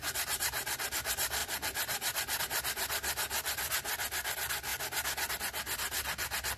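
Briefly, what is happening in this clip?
Sandpaper on a hand sanding block rasping in quick back-and-forth strokes over an aluminum seat molding, block-sanding the dented trim.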